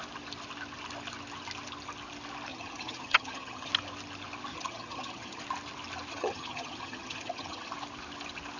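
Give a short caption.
Swimming pool water trickling steadily over a low steady hum.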